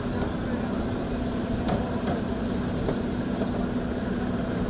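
Steady, even engine drone with a constant hum, with a few faint clicks and knocks on top.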